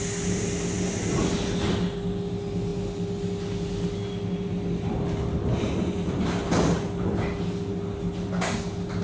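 Inside the carriage of an ET2M electric multiple unit: a steady electrical hum over a low rumble from the train, with a high hiss dying away in the first second and a few short knocks.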